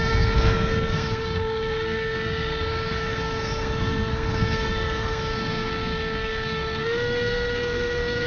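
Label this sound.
RC plane motor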